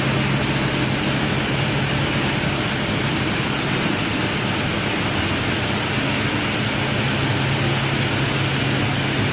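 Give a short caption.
Corrugated-board production line machinery running steadily: a constant low hum with an even high hiss over it.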